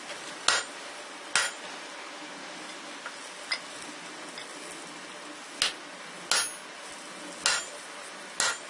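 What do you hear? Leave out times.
Hand hammer blows on a steel punch driving the eye through a red-hot steel hammer head on an anvil: about twenty sharp metallic strikes, irregularly spaced with short pauses, over a steady background rush.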